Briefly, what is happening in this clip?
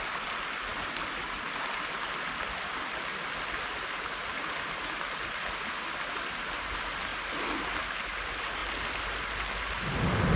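Soft steady hiss of rain on the river with a few faint bird chirps.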